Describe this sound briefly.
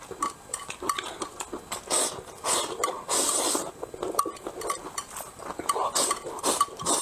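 Hot dry noodles being slurped up in several long slurps.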